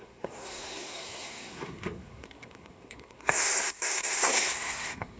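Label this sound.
sprinkler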